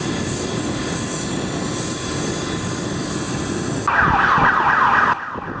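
A steady rumble and hiss, then about four seconds in a motorcade escort siren starts, louder, in rapid repeating sweeps of pitch, and breaks off about a second later.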